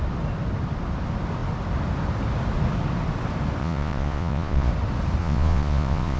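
Distant ocean surf: a steady low wash of noise that swells a little louder about four and a half seconds in.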